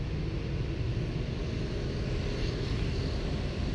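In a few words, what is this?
ambient rumble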